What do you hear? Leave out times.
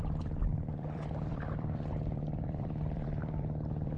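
An engine running steadily, a low hum with even overtones that does not change in pitch.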